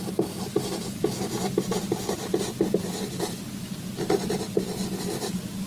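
Pen writing on paper: irregular scratchy strokes and small sharp taps of the pen tip as words are written by hand.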